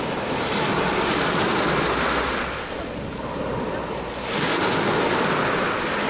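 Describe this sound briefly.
Black Sea waves breaking on the shore.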